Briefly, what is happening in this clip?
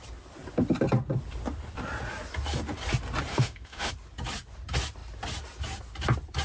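Stiff hand brush sweeping rough wooden planks in quick, repeated scratchy strokes, with a few louder knocks of the brush against the boards.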